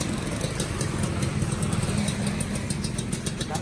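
Suzuki Xipo two-stroke underbone motorcycle engine running steadily at a low, even speed. The engine is freshly rebuilt and still tight, not yet run in.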